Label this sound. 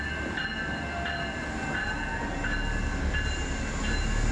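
train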